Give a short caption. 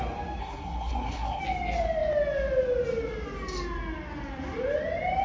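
A siren wailing slowly.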